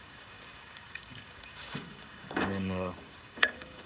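A man's drawn-out, wordless 'uhh' lasting about half a second, a little past the middle, over a faint steady background. A short click follows near the end.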